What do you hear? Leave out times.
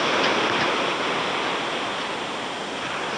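Steady wash of beach ambience: distant gentle surf and a light breeze.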